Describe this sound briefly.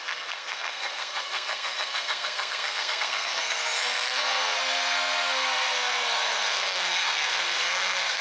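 Turbocharged diesel pickup truck pulling a sled at full throttle.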